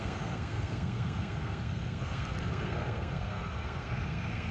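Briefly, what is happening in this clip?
Airbus A320-232's IAE V2500 turbofan engines at takeoff power on the runway: a steady loud jet rush with a high whine, swelling slightly.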